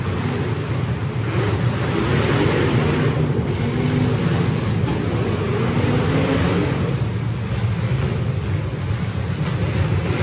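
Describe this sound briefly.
The engines of many full-size demolition derby cars running and revving together as one continuous din, rising and falling in pitch.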